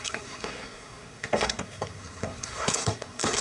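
Clear stamp sets in plastic sleeves crinkling and tapping as they are picked up and set down, a few short separate rustles and clicks, the loudest about three seconds in.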